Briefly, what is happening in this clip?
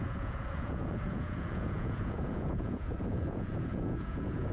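Wolf Warrior electric scooter riding at speed: wind rumbles on the chest-mounted microphone over steady road noise from the tyres.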